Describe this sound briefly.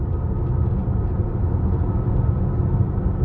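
Road noise heard from inside a moving car's cabin: a steady low rumble of tyres and engine, with a faint steady hum higher up.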